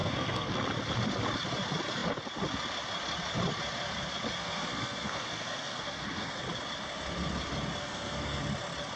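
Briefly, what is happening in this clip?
Caterpillar 3126 inline-six turbo diesel of a Sterling LT7500 dump truck idling steadily, with a constant high-pitched whine over it.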